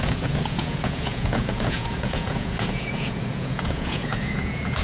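Scattered plastic clicks and taps of a laptop battery being handled and fitted back into its bay in the laptop's underside, with two sharper clicks about three seconds in and near the end.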